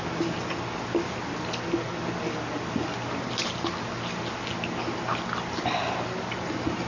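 Wet eating sounds of instant noodles being slurped and chewed close to the microphone: small sucks, smacks and clicks, with one sharper click about three and a half seconds in, over a faint steady hum.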